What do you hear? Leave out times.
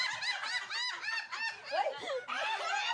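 Several women laughing loudly together, high-pitched cackling peals overlapping in quick succession.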